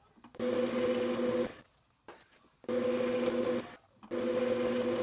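Drill press boring holes into a wooden hub blank: three bursts of drilling, each about a second long, with short silent gaps between them, the motor giving a steady whine.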